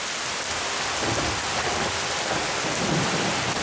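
Rain falling steadily, with a low rumble of thunder starting about a second in and rolling on for a couple of seconds.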